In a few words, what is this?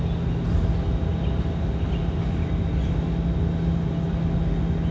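garbage truck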